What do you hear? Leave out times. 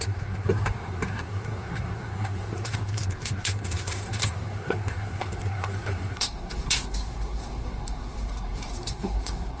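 Light clicks, taps and clinks of plastic bottles and mesh loofahs being handled and set into black wire shower baskets on a tiled wall.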